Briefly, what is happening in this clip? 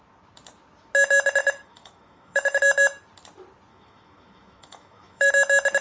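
A computer Morse code trainer beeps out Morse characters as each one is clicked, in short bursts of dots and dashes on a tone of about 558 Hz. There are ten characters in five pairs, spelling CQ CQ 59 73 88.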